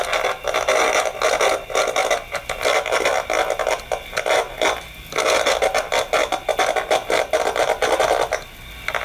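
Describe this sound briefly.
Inductive tone-tracer probe's speaker crackling and hissing in bursts as its tip is brushed across the wires and clips of a telephone punch-down block, with no clear trace tone: the pair being traced has not been found.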